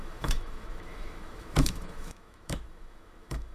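Slime being handled and pressed in the hands, giving a few sharp clicks and pops about a second apart.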